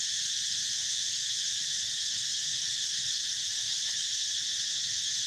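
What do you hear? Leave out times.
Loud, steady, high-pitched drone of an insect chorus, unbroken and without any rhythm.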